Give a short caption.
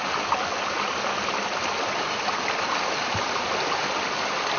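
Small stream pouring over rocks in a short cascade into a pool, a steady splashing rush of water.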